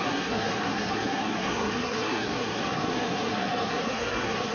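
Steady hum and hiss of background noise with a few faint steady tones, like a fan running.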